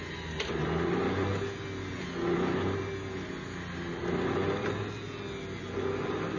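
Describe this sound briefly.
Electric centrifugal juicer's motor running under load.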